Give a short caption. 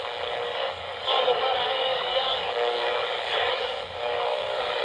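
Radio sound with a narrow, old-broadcast tone: hiss with several steady tones drifting in level.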